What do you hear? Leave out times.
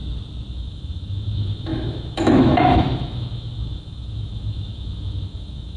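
A few short, widely spaced metal clicks and knocks from a wrench slowly tightening the screw of a ball joint separator.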